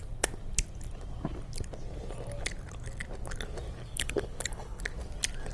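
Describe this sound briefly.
Close-miked chewing of rice mixed with dal, eaten by hand: wet mouth clicks and smacks, with fingers squishing through the rice on the plate.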